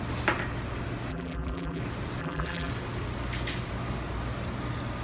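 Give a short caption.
Marinated chicken pieces sizzling steadily in a hot, oiled sauté pan on a gas burner, over a steady low hum, with a couple of short clicks.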